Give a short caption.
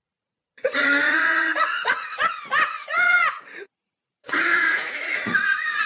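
High-pitched laughter: quick repeated 'ha-ha' pulses in three bursts, each broken off abruptly by a moment of dead silence.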